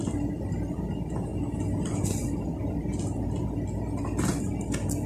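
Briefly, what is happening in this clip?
Kittens' claws scrabbling on a plush fabric cat bed: faint, scattered scratches and rustles over a steady low hum.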